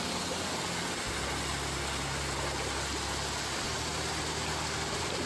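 Waterfall water rushing, a steady, even rush with no breaks.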